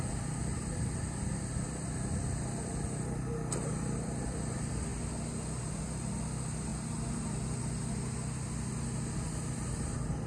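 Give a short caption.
Concrete pumping equipment's engine running with a steady drone.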